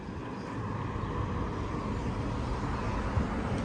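City street traffic: a passing vehicle swells over the first couple of seconds and holds, over a steady low rumble.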